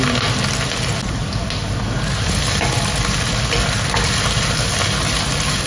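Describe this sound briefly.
Sliced onions and spice paste frying in hot oil in a stainless steel kadai.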